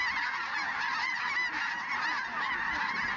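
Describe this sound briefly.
A huge flock of snow geese calling as it circles low and lands: a dense, continuous din of countless overlapping high-pitched honks.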